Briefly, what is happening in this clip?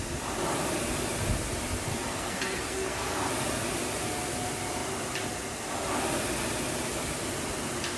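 Air rowing machine being rowed: its fan flywheel spins continuously.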